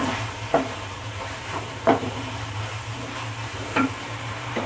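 Wooden spatula stirring chicken pieces in a nonstick frying pan, scraping and knocking against the pan about five times, over a light sizzle of frying spiced chicken.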